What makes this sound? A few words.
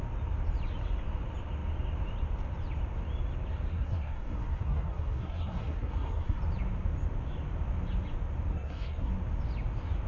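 sparrow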